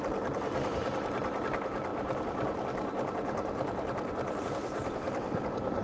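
Home embroidery machine running steadily, stitching straight diagonal accent lines into a quilt block in the hoop; a fairly quiet, even mechanical sound.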